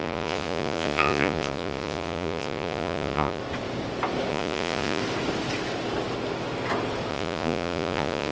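Party boat's engine running steadily, with wind buffeting the microphone and a few faint knocks.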